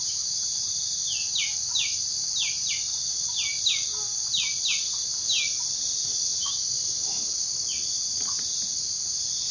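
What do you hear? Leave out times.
Steady high-pitched drone of insects.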